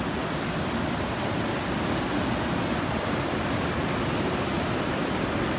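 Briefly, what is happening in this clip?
Whitewater mountain stream rushing over rocks.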